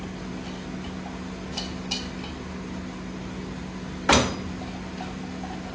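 A silicone spatula scrapes chopped carrot and green bell pepper out of a clear plastic chopper bowl into a nonstick frying pan of ground beef. There are a couple of light clicks, then one sharp knock about two-thirds of the way through, over a steady low hum.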